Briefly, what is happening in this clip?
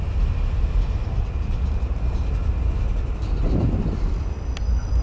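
Freight train of autoracks and boxcars rolling past with a steady heavy rumble of wheels on rail.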